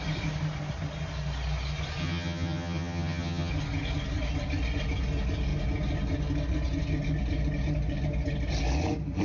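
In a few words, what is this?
car engine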